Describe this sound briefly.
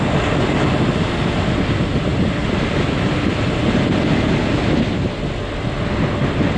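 Vehicle driving on a dirt road: steady engine and tyre noise with wind.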